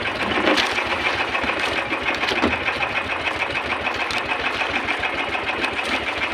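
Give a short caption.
Small engine of a motorized outrigger fishing boat (bangka) running steadily under way, a fast, even mechanical rattle.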